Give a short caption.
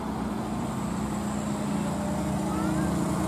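Loaded Mitsubishi Canter sand dump truck's diesel engine pulling hard up a hill, a steady engine drone that grows louder as the truck approaches.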